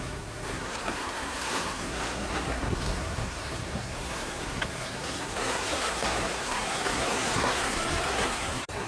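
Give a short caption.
Sea rushing and splashing past a sailboat's hull under sail at about seven knots, with wind buffeting the microphone.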